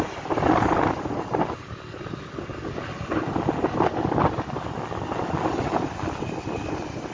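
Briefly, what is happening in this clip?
Wind buffeting the microphone of a camera carried on a moving motorcycle, a steady rush that swells and dips in gusts, with the motorcycle's running noise underneath.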